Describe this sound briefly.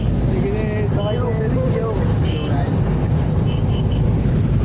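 Steady low rumble of engine and road noise inside a moving car.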